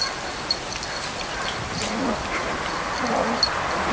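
Two Yorkshire terriers play-fighting on stone paving: light taps of their paws and claws on the slabs, with short play growls in the second half.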